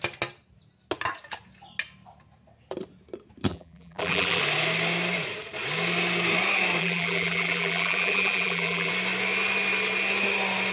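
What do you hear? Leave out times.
Countertop blender motor running, blending ice and ube flavouring into a purple slush.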